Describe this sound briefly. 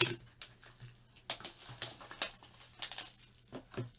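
Sealed boxes of baseball cards being torn open by hand: irregular tearing and crinkling of plastic wrap, with sharp clicks and handling of cardboard.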